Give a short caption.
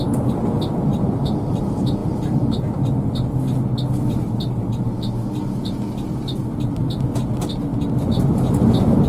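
A three-axle coach's diesel engine running under way, with road noise, heard from inside the cab.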